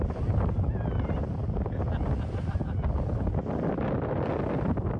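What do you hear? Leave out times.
Loud, steady wind buffeting the microphone on a moving boat, over the rush of water in the boat's wake.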